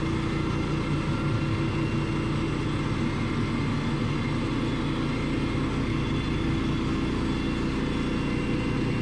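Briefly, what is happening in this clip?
Woodland Mills HM122 portable bandsaw mill running steadily, its gasoline engine driving the band blade through a stack of boards as it resaws them into stickers.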